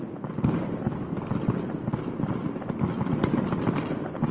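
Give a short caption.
Fireworks crackling and popping in a dense, continuous stream.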